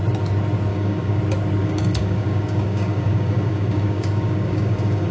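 Steady low hum of a kitchen appliance fan running beside a wok of simmering coconut-milk vegetable stew, with a few faint sharp ticks scattered through it.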